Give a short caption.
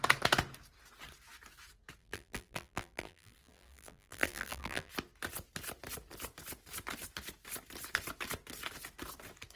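A deck of tarot cards being shuffled by hand: soft, rapid clicks and slaps of cards sliding against each other in runs, with a few brief pauses.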